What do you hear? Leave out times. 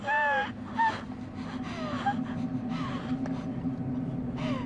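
A woman's frightened gasps and whimpering cries.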